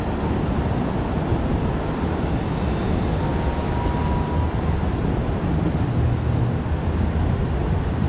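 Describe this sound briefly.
Atlantic surf washing in and breaking along a flat sandy beach, a steady wash of noise with wind rumbling on the microphone.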